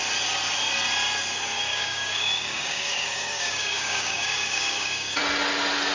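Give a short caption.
Electric mitre saw cutting wooden boards, its motor whine dipping and rising as the blade works through the wood.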